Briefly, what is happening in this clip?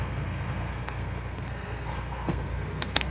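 A small plastic paint bottle being opened and handled.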